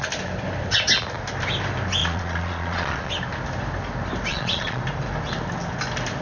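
Scattered short, high chip notes from a northern cardinal, a few at a time, the loudest about half a second in, over a low steady hum.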